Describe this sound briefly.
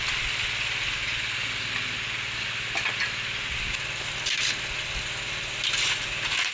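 Shards of broken window glass snapping and clinking as they are worked out of an excavator cab window frame with pliers. The glass is a non-original, non-tempered pane that breaks into sharp pieces.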